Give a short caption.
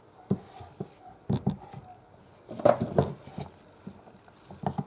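Irregular knocks and taps of a spatula against plastic measuring jugs of thick soap batter, and of the jugs being handled on a tabletop.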